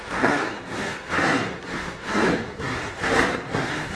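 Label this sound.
rug scrubbing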